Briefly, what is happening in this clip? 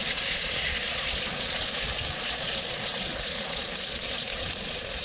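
Vegetables and fish pieces sizzling in oil on a hot griddle plate.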